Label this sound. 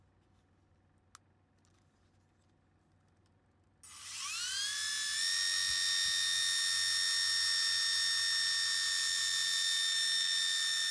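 toy helicopter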